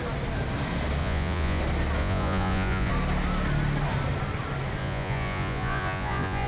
Zhōngzhèng Rd, Ruifang District, New Taipei City - Vegetable market